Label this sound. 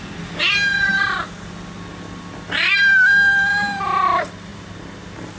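cat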